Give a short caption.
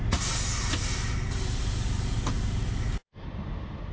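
Diesel truck engine of a Kenworth K200 cabover running, a loud steady low rumble heard from inside the cab.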